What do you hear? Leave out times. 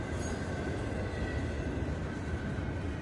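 Florida East Coast Railway intermodal freight train's container cars rolling past at a grade crossing: a steady, unbroken rumble of wheels on rail, with thin high squealing tones from the wheels above it.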